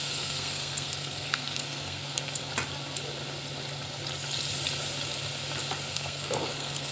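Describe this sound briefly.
Battered banana fritters (pisang goreng) deep-frying in hot oil: a steady bubbling sizzle with many small crackles and pops.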